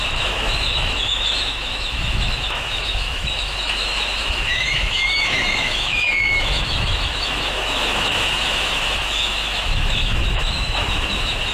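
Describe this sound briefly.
Wind buffeting an outdoor microphone in uneven low gusts, over a steady high-pitched hiss with scattered short chirps.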